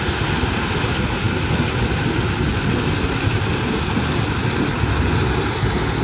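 Concrete mixer truck's diesel engine running steadily while its drum turns to discharge wet concrete down the chute into a tremie hopper.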